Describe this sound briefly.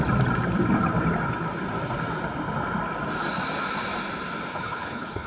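Underwater sound of a scuba diver's regulator breathing.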